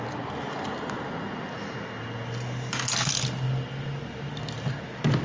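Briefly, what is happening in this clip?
Small hard parts of a disassembled smartphone clicking and rattling as they are handled, over a faint steady hum.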